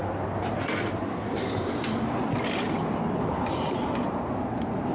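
A sharp knock about a second in, then a few lighter knocks and clicks, over a steady rushing background noise.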